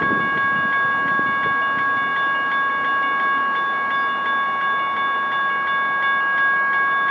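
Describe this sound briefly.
A grade-crossing warning bell ringing steadily at one pitch.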